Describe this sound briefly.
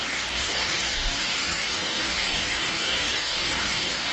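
Bambu Lab A1 3D printer running with its audio sped up tenfold, so the fans and stepper motors blur into a steady hiss.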